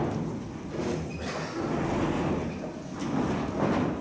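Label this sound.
applause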